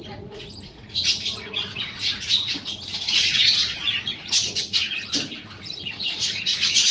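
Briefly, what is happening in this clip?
Clearwing budgerigars chirping and squawking in the nest box.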